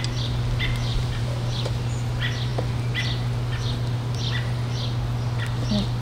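A bird chirping repeatedly, a short high chirp about every three-quarters of a second, over a steady low hum.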